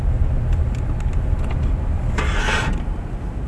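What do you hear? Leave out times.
Steady low rumble of a moving car heard from inside the cabin.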